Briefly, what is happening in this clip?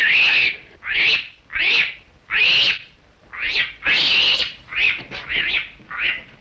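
Capuchin monkey shrieking: about a dozen high, rough calls, the first ones long and drawn out, the later ones shorter and coming quicker.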